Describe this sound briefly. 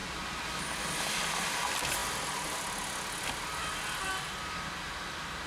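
Pierce fire engine's diesel engine running low and steady as the pumper backs slowly into its station bay.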